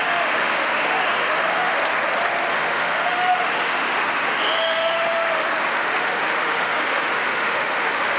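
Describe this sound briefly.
A large audience giving sustained, steady applause in a big hall, a standing ovation, with a few faint voices rising out of the crowd now and then.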